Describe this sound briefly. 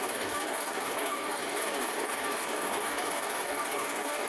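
5-inch gauge miniature steam locomotive running on compressed air on a rolling road, its wheels spinning on the bearing rollers.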